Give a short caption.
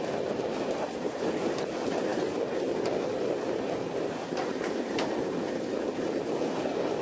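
Steady rushing of rough sea and spray along the side of a pole-and-line tuna boat, with a few faint knocks.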